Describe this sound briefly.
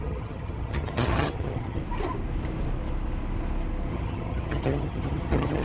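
Garbage truck's diesel engine running steadily.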